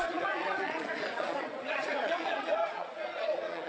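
Field sound of a rugby match: several voices of players and onlookers calling and talking at once, with no single voice standing out.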